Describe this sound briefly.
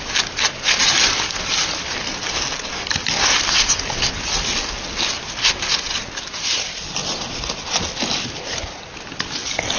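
Close, irregular rustling and crinkling of dry grass, moss and twigs with small snaps and clicks, from gloved hands picking and cleaning mushrooms on the forest floor.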